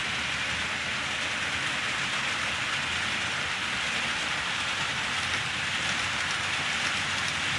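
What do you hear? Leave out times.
KATO N-gauge 205 series model electric trains running on the layout's track: a steady rolling hiss of wheels on rail and motor.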